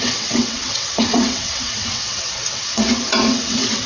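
Onion, garlic and green-chilli masala with turmeric and red chilli powder sizzling in oil in an open pressure cooker while a wooden spatula stirs it. The spatula scrapes the pan a few times, loudest just after three seconds in.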